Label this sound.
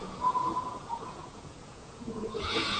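breathing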